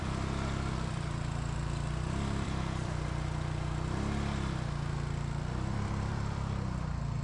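Off-road vehicle engine running under throttle, its pitch rising and falling every second or so as the throttle is worked.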